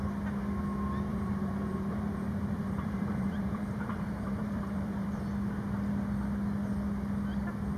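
A steady low hum over a rumbling background noise.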